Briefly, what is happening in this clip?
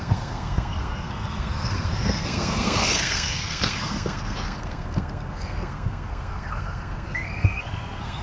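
Reely Raptor 6S electric RC truck on a 4S battery driving over a loose dirt track.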